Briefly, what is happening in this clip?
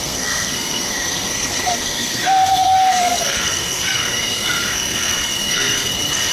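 Outdoor nature ambience of birds and insects.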